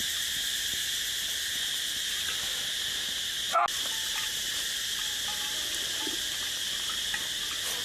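Steady high-pitched chorus of insects, with one short loud sound about three and a half seconds in.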